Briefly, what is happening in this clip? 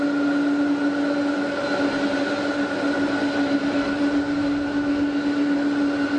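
Jet airliner engines running steadily at airport ground level: a constant hum with a few unchanging tones over a rushing noise, neither spooling up nor down.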